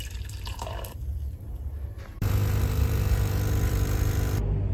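Nespresso capsule coffee machine's pump buzzing loudly as it brews coffee, starting abruptly about halfway through and stopping shortly before the end. Before it come a few light clinks and scrapes.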